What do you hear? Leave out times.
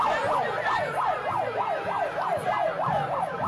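Siren in a fast yelp.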